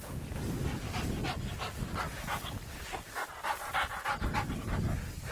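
A pointer dog panting, with short rustles in dry prairie grass.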